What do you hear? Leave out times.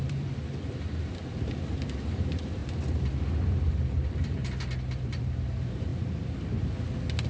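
Ambulance driving on a wet road, heard from inside the cab: a steady low engine and tyre drone, with light rain on the windscreen and a few scattered clicks.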